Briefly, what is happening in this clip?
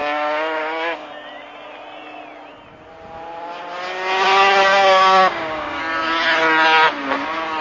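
Two-stroke Grand Prix racing motorcycle engines at full throttle, their pitch climbing in several surges that cut off sharply at gear changes.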